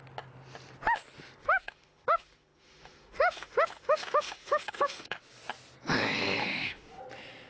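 Dogs barking in short, high yips: three single barks about a second apart, then a quicker run of about six. A loud rush of noise lasting under a second comes about five and a half seconds in.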